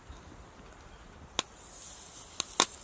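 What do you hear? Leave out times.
Wood fire in a small metal twig-burning camp stove crackling and popping with sharp snaps.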